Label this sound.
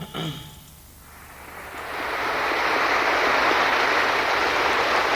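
audience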